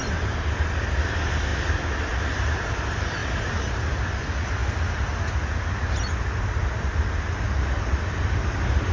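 Steady distant rumble of a Boeing 737 airliner's jet engines as it touches down and rolls out along the runway, with wind buffeting the microphone. It grows slightly louder near the end.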